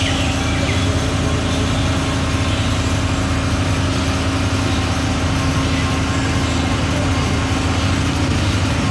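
A steady low mechanical hum, with an engine-like drone that holds one pitch throughout, under even outdoor background noise.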